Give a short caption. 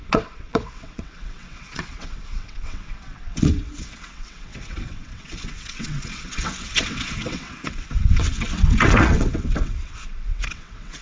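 Blade chopping on wood.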